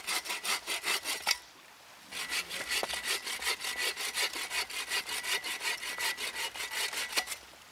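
Agawa Canyon Boreal 21 folding bow saw cutting firewood, in quick rhythmic strokes about five a second. It pauses briefly about two seconds in, resumes, and stops near the end.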